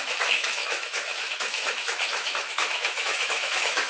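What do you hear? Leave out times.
Ice rattling hard inside a copper cocktail shaker being shaken vigorously, with a whisk spring inside to whip the egg white into foam. A dense, fast, steady rattle throughout.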